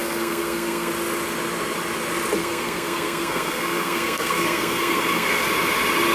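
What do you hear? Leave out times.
A train running past on the rails.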